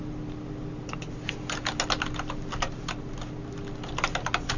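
Typing on a computer keyboard: quiet key clicks, a few scattered ones starting about a second in, then a quicker, denser run near the end, entering a username and password at a login prompt.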